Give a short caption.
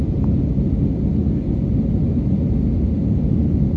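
Steady low rumble of an Airbus A321's engines and airflow heard inside the passenger cabin in flight.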